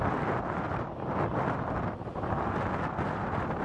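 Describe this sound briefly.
Twin-engine turboprop aircraft passing on the runway.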